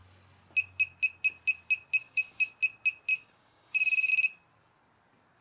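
The built-in buzzer of an Alexmos SimpleBGC joystick control box beeping: a string of about a dozen short, high beeps at roughly four a second, then a half-second rapid buzz. A faint low hum sits under the first beeps and fades out.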